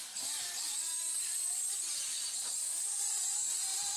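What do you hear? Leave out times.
Small nitro engines of radio-controlled off-road buggies revving up and down with a high-pitched whine and a steady hiss over it.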